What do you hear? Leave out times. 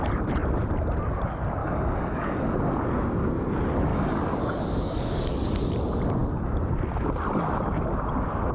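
Ocean surf water sloshing and splashing right at the camera at the water's surface, a steady churning wash.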